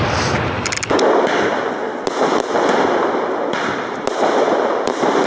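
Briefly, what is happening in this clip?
Aerial fireworks shells bursting.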